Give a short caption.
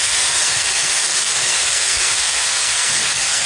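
Steady, even hiss of quiet outdoor ambience with no distinct events.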